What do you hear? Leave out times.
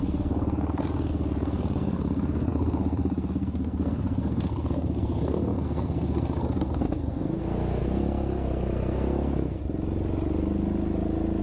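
Yamaha Raptor 700R ATV's single-cylinder four-stroke engine, fitted with a Monster aftermarket exhaust, running steadily under throttle on a dirt trail. Its pitch dips briefly a couple of times as the throttle eases.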